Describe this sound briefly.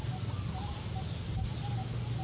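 Outdoor ambience.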